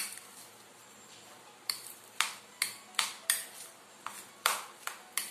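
Steel spoon clinking against a metal bowl while mashed boiled potato and spices are stirred together: about ten sharp, irregularly spaced clinks, most of them in the second half, some ringing briefly.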